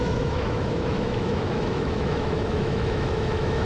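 A steady, even hum at one constant pitch over a low rumble, with no change in loudness.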